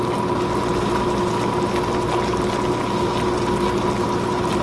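Thick mushroom cream sauce simmering and bubbling in a pot while it is stirred with a silicone spatula, cooking down to thicken, with faint scattered pops. A steady hum runs underneath.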